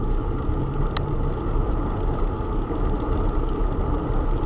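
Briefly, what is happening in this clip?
Wind rushing over a bicycle-mounted camera's microphone and tyres rolling on asphalt during a ride, with scattered sharp clicks.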